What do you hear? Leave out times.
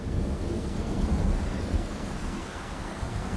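Thunderstorm: steady rain throughout.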